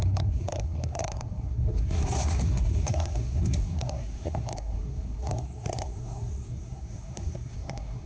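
A vehicle driving slowly, heard from inside the cab: a steady low road and engine rumble with scattered knocks and rattles, and a louder rush of noise about two seconds in.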